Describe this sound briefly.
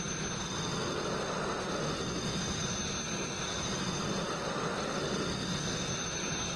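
Sandblasting nozzle firing continuously at a steel boat hull: a steady loud rush of compressed air and grit with a faint high whistle on top, stripping old paint and rust.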